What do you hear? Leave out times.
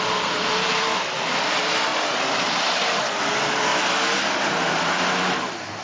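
Off-road 4x4 SUV engine revving hard while it drives through deep forest mud.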